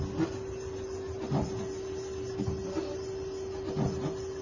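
Kia SKT-15 CNC lathe powered up and idling, giving a steady hum with a constant high whine over it. Several short knocks come and go over the hum.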